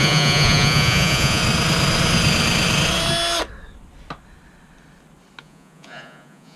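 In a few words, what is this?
drill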